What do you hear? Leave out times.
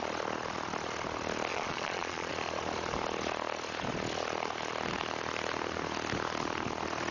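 Light propeller aircraft's piston engine running steadily at a constant speed, a continuous engine drone with a hiss of propeller wash over it.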